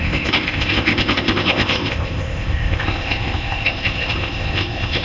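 Heavy machinery running: a steady low engine hum with fast, irregular clattering and ticking over it.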